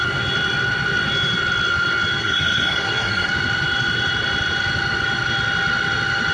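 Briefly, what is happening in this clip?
Aircraft engine and propeller drone heard from inside the cockpit, loud and steady, with a constant high whine over a low rumble.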